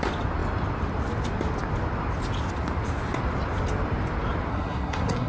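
Tennis racket striking the ball twice: a sharp pop about a third of half a second in, and a second, slightly softer pop about three seconds later, over steady outdoor background noise.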